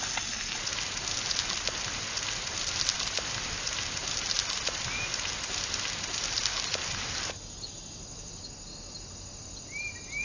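Salmon fillet sizzling on a hot salt block over charcoal: a steady crackling hiss with small pops. About 7.3 seconds in it cuts to a quieter sizzle as the fillet is turned with tongs, and a bird chirps several times near the end.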